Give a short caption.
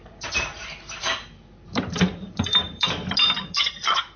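Dishes clinking and clattering as they are unloaded from a dishwasher's wire rack and put away: a busy run of short sharp knocks and clinks, with a few longer clatters.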